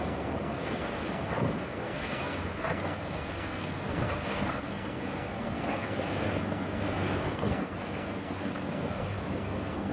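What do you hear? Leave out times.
Choppy sea surf and breaking waves with wind buffeting the microphone, joined at times by the steady hum of small boats' outboard motors.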